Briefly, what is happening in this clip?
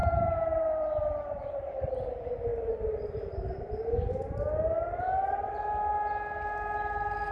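Civil-defence warning siren sounding the public warning signal as a test alarm.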